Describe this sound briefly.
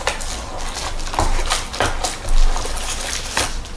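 Card packs being handled and pulled out of a cardboard hobby box: a series of light taps and rustles of pack wrappers against cardboard.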